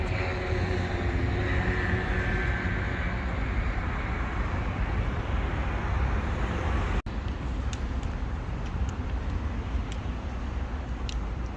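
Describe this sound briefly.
City street ambience: road traffic going by as a steady low rumble and hiss of engines and tyres.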